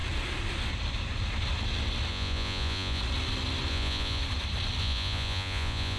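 Wind rushing over the microphone of a camera riding on a moving KTM Duke 390, over the bike's single-cylinder engine running steadily. A faint engine note sinks slightly partway through.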